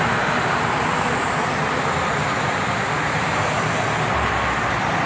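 Steady roar of road traffic, even and unbroken, with no single vehicle standing out.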